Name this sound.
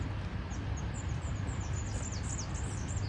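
bird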